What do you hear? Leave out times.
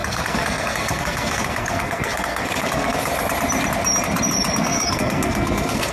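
Ontario Southland Railway diesel locomotives, a hood unit and an F-unit cab locomotive, running past at low speed: a steady engine drone over rumbling wheels on the rails.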